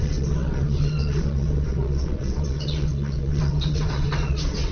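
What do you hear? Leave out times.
A cat giving a few short, high chirping meows over a steady low household hum, with scattered light clicks and rustles.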